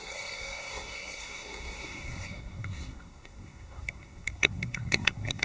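Small electric servo whining steadily for about two and a half seconds, its pitch sagging as it stops: a model sailboat's sail winch trimming the sails during a change of tack. Near the end comes a quick run of sharp clicks, over a low rumble of water and wind on the boat-mounted microphone.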